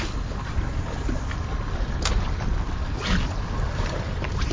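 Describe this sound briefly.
Wind buffeting the microphone over water lapping against a small boat's hull, a steady rumbling noise.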